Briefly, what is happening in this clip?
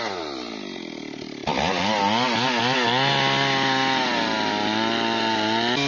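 Two-stroke Stihl chainsaw running at high revs while ripping kapur logs lengthwise into slabs and planks, its pitch sagging under the load of the cut and rising again.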